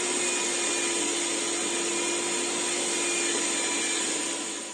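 Electric meat grinder running steadily under load as pork and beef are pushed through it, with a constant motor hum. The motor is switched off near the end and the sound dies away.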